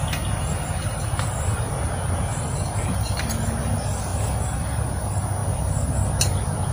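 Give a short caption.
Insects trilling steadily at a high pitch, with small repeated chirps over it. A few light clicks come through, over a low steady rumble.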